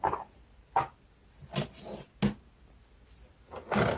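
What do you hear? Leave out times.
Scattered light taps and soft rustles as hands handle cotton fabric squares and set a clear acrylic quilting ruler down on a rotary cutting mat.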